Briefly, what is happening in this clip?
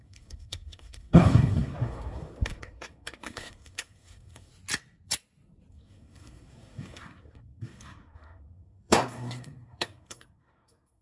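Handgun shots at a range.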